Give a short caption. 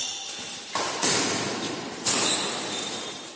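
Badminton rally.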